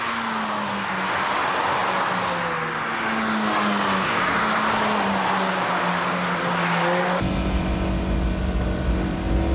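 Honda race cars passing on a wet track: engines running at speed under a steady hiss of tyres on water. About seven seconds in it changes suddenly to the steady engine drone and low rumble heard inside a race car's cabin.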